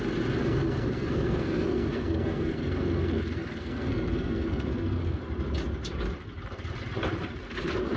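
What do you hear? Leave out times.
Engine of the vehicle carrying the camera, running as it drives slowly along a street.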